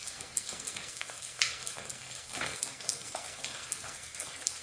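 Water dripping from wet rock: scattered single drops at uneven intervals.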